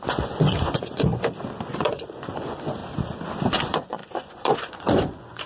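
Handling noise on a covered phone: rustling with a string of irregular knocks and clicks, the loudest about five seconds in.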